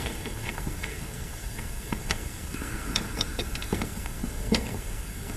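Two steel wrenches working the bolts that hold an elbow to a plastic pump manifold, loosening them: faint, irregular metal clicks and ticks, the sharpest near the start and about four and a half seconds in.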